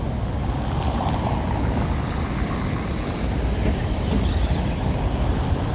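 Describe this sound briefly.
Street traffic going by, a steady rumble with swells as vehicles pass.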